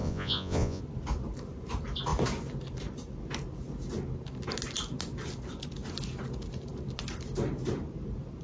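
A white Java sparrow gives two short high chirps, about half a second and two seconds in, among scattered light clicks and taps of handling.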